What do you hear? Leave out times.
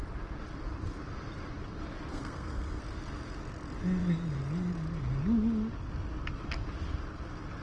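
Wind rushing over the microphone with tyre and road noise from a Raleigh Redux bicycle being ridden, plus a faint steady hum.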